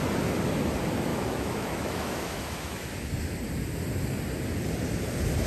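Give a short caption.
Ocean surf: waves breaking and foam washing up a sandy shore, swelling and easing as each wave comes in.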